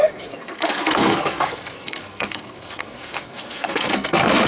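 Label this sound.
basketball hoop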